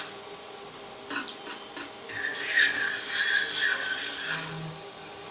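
A spoon stirring sugar syrup in a nonstick frying pan, scraping along the bottom of the pan: a few light taps, then about two seconds of steady scraping.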